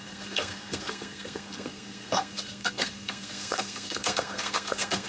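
A cat's claws scratching and clicking irregularly on a wooden bunk post as it stretches up to climb, over a faint steady hum.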